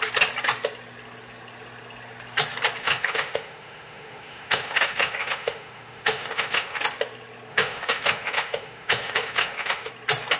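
Kodak Carousel 650H slide projector changing slides: eight clickety-clack bursts of rapid clicks, each about a second long, coming closer together toward the end, over a steady low hum.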